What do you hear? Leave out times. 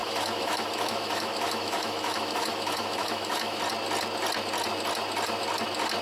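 Sewing machine running steadily, stitching a seam along a marked line through two layers of patchwork fabric with a rapid, even rhythm of needle strokes.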